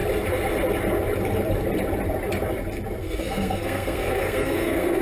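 Steady underwater rumble and bubbling from the divers' helmet exhaust bubbles, heard through an underwater camera.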